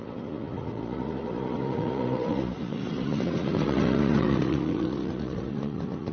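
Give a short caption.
Motorcycle engine running as it is ridden, its pitch rising and falling with the throttle.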